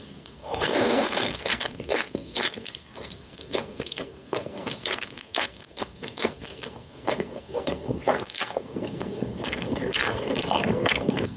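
Close-miked eating of instant noodle soup: a loud slurp of noodles about half a second in, then steady wet chewing and lip-smacking, with many quick sharp clicks of the mouth.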